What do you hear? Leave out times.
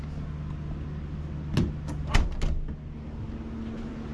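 A few sharp knocks and clacks.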